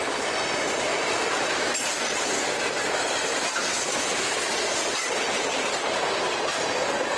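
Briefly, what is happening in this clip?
Steel wheels of freight cars, covered hoppers and refrigerated boxcars, rolling past at speed on the rail: a steady, unbroken rolling noise with clickety-clack of wheels crossing rail joints.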